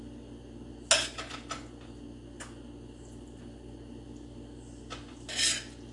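Metal spoon clinking and scraping against cookware as ground beef and vegetable filling is spooned into a glass baking dish: a sharp clink about a second in, a few lighter taps, and a longer scrape near the end.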